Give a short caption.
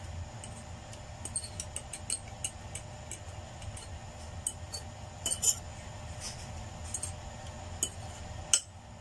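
A metal fork and spoon clinking and scraping against a ceramic bowl while stirring a chocolate mixture, in many light, irregular clinks.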